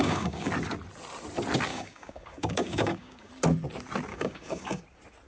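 An empty plastic water bottle handled against gravel: irregular knocks, scrapes and rustles, fading out near the end.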